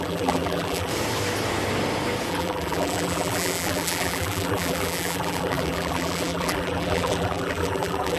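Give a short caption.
Automatic ice cream filling and packing machine running.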